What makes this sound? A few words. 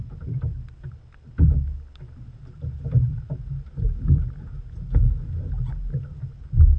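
waves on hull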